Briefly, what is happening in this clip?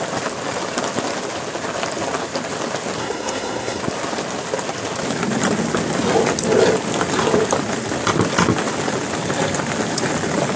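Steady rain falling, with many small scattered drop clicks through the even hiss.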